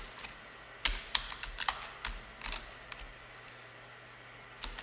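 Computer keyboard keystrokes as code is typed, in short irregular runs, with a pause of about two seconds past the middle before typing resumes.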